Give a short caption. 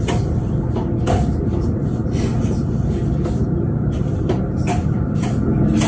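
Steady low background rumble with a handful of faint sharp clicks or taps.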